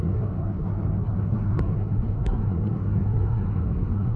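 Harley-Davidson touring motorcycle's V-twin engine running steadily at cruising speed, heard from the saddle with wind rush over the fairing. Two brief clicks about two seconds in.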